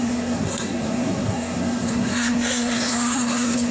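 Rotary cutter rolling through folded quilting fabric along the edge of a curved acrylic ruler: a soft rasping cut about two and a half seconds in, lasting just over a second, over a steady low hum, with a light tap near the start.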